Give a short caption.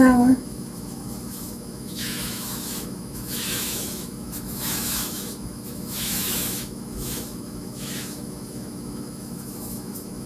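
Hands working sourdough dough and brushing flour across a silicone pastry mat.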